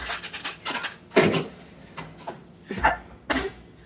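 A pan of unbaked bread loaves being put into a kitchen oven: a sharp click at the start, light metallic rattling, then a couple of duller knocks as the pan goes onto the rack and the oven door is handled.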